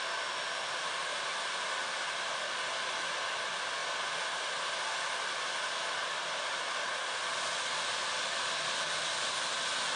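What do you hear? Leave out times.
A metre-gauge steam locomotive hissing steadily as it moves off slowly.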